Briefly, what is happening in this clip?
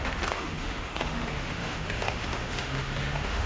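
Steady rain falling on an umbrella overhead: an even hiss dotted with many small drop ticks.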